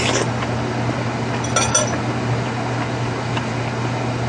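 A metal spoon clinking a couple of times against a ceramic bowl about two seconds in, during a meal, over a steady low hum.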